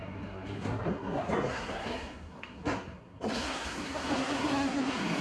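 Water splashing and running, in short irregular bursts and then a steady rush of about two seconds near the end that stops suddenly.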